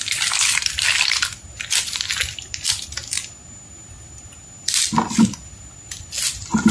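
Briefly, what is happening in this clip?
Rustling and crunching from hands working a mesh trap and plastic bucket on dry leaves. The noises come in short irregular bursts.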